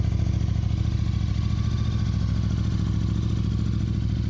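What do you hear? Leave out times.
KTM 1290 Super Duke R's V-twin idling steadily through a Scorpion aftermarket exhaust.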